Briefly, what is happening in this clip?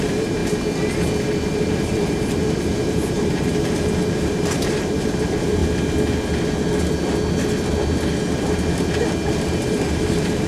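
Cabin noise of an Airbus A340-600 taxiing before takeoff: the steady hum of its four Rolls-Royce Trent 500 engines with a held tone and a low rumble, and a few faint knocks.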